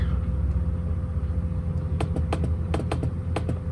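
About eight quick, sharp clicks of computer keys and mouse buttons, bunched together in the second half, as a charge-voltage value is entered in charge-controller software. A steady low hum runs underneath.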